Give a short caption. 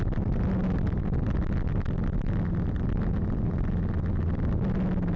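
Racing sidecar outfit's engine, recorded on board and overloading the microphone, its pitch rising and falling as it is revved and shifted.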